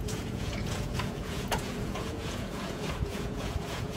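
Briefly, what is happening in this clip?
Hands lathering shampoo into a wet dog's fur, a faint wet rubbing with scattered small squishy clicks.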